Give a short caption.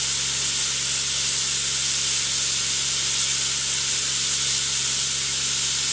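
Ingersoll Rand 7/20 towable diesel air compressor running at a steady note.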